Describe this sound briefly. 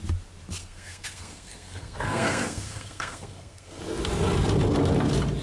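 Handling noise as a ceramic cat food bowl holding dry kibble is picked up and carried: a few soft knocks.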